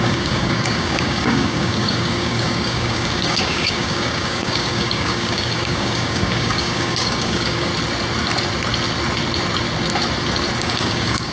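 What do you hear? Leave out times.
Steady rain falling, with irregular sharp ticks of drops striking nearby surfaces.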